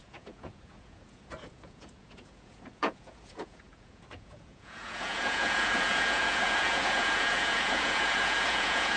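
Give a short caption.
Hot air gun blowing steadily, heating a Plexiglas strip to soften it for bending.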